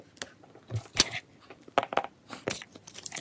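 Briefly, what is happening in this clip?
Clear plastic cling wrap crinkling and clear tape being torn and pressed on, in scattered bursts with sharp clicks and taps in between.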